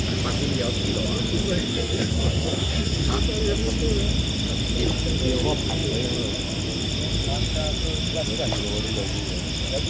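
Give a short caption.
Steady chorus of night insects: high, continuous trilling with a pulsing upper band, over a low background rumble.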